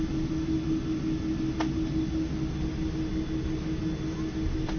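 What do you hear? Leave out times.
Steady drone of an airliner's engines and cabin air heard from inside the cabin as it taxis, with one strong unchanging hum over a low rumble and a few faint ticks.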